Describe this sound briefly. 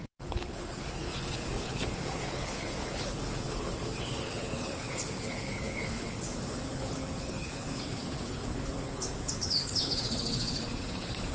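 Outdoor garden ambience: a steady high-pitched insect drone under a faint low hum, with occasional short bird chirps.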